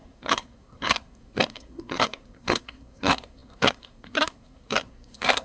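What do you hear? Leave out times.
Close-miked chewing of a mouthful of flying fish roe (tobiko).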